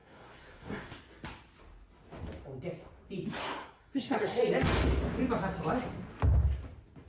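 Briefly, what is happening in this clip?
A heavy stone being lifted from a rubber gym floor to a lifter's shoulder.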